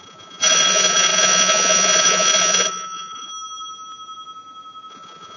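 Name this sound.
telephone bell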